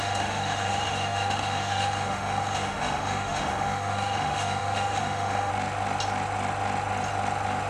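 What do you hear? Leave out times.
Small electric vacuum pump running steadily with a deep, even hum and a fast pulsing, pulling suction for a vacuum filtration through a Büchner funnel.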